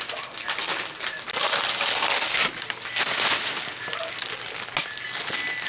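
Plastic wrapping on a present crinkling and rustling as a baby's hands pull at it, with a sharp click about four and a half seconds in and a couple of soft baby coos.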